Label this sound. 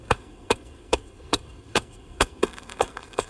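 hatchet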